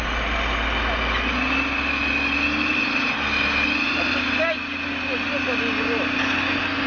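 Wheel loader's diesel engine running steadily under load, its pitch stepping up slightly about a second in. Faint voices can be heard under it.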